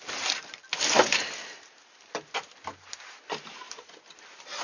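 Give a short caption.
Rustling and bumping of things being handled and moved about in a small room, in irregular bursts.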